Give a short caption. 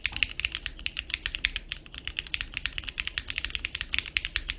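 Steady, fast typing on a Wilba.tech Salvation leaf-spring-mounted mechanical keyboard with SP Star Nana linear switches, an FR4 plate and CRP keycaps, the keystrokes running together in a dense stream.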